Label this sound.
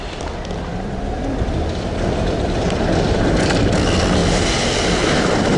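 BMX bike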